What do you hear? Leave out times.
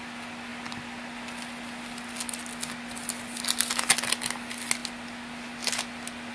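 Trading cards being handled.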